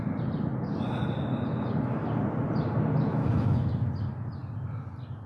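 Small birds chirping in short, repeated high notes, several a second, over a steady low rumble that fades away over the last couple of seconds.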